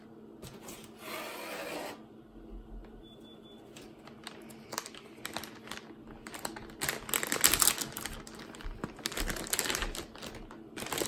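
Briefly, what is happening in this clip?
Cardboard box and plastic packaging of a toy airport playset being handled and opened: rustling with many small clicks and several louder bursts.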